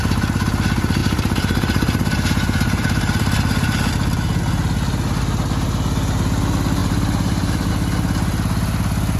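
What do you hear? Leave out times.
Ammann AFW 150 G mini asphalt paver's engine running steadily.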